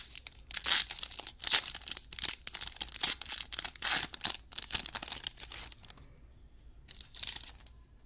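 Foil baseball card pack wrapper being torn open and crinkled in the hands, a fast run of crackling rips for about six seconds. One more short crinkle comes about a second before the end.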